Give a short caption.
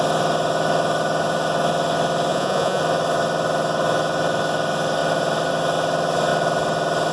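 Pneumatic air ratchet running almost without pause, a steady whirring hiss, as it turns bolts.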